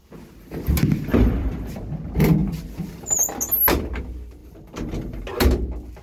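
Manual doors of a 1980 IFMA traction elevator being shut by hand: the metal landing door and the two-leaf wooden car doors give a series of separate knocks and clunks. There are brief high squeaks about halfway through.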